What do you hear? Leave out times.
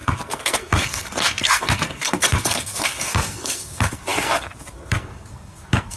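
A basketball dribbled on concrete: about a dozen sharp, slapping bounces at an irregular pace, with sneakers scuffing on the pavement between them.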